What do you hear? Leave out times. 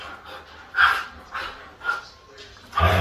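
Two Siberian huskies play-fighting, barking and calling at each other in short separate bursts.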